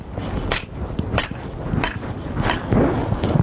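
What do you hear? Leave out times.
Hand hammer striking the top of a metal vane shear rod, driving the vane another 20 centimetres deeper into the soil.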